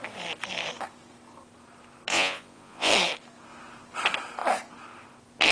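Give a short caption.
A four-month-old baby blowing raspberries.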